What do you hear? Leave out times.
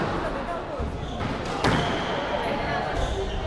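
Squash ball struck by rackets and hitting the court walls during a rally.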